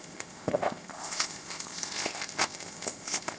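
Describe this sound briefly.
Close-miked eating sounds: chewing and biting into a nori-wrapped rice ball and mouthfuls of thick curry udon, with many irregular wet mouth clicks and smacks.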